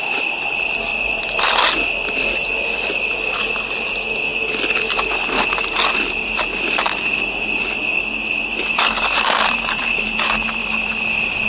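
Crickets chirring steadily in one high, unbroken tone, with a few sharp crackles, the loudest about one and a half seconds in and again about nine seconds in.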